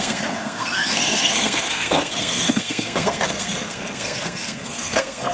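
Radio-controlled monster trucks racing on dirt: their motors whine, rising and falling in pitch as they speed up and slow, over the rush of tyres on loose ground.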